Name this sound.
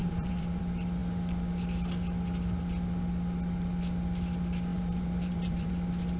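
hum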